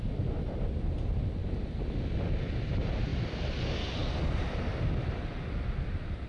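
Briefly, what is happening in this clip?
Wind buffeting the microphone of a camera on a moving bicycle, a steady low rumble with road noise.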